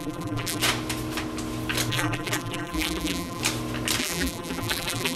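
Light crinkling and small clicks of plastic packaging and a sterile catheter kit tray being handled with gloved hands, a few times a second, over a steady low hum.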